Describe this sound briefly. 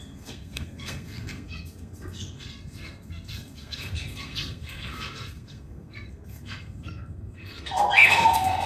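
Sun conures flapping and fluttering against the wire mesh of their cage, with rustling and clicks of claws on the wire.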